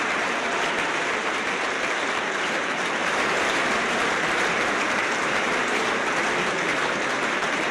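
A large seated audience applauding, a dense, steady clapping that holds at one level throughout.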